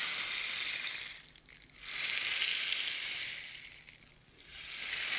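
Bamboo rainstick tipped over three times, each turn a pouring hiss that swells and fades as the beads inside run down the tube, a sound like rain.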